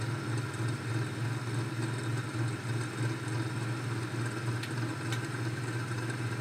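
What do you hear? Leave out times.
Spin drier of a vintage Rolls Rapide twin-tub washing machine running empty.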